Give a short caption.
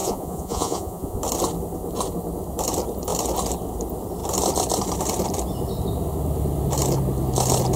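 Distant JNR C57 180 steam locomotive working hard.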